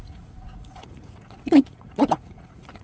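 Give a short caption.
Someone chewing a bite of gimbap.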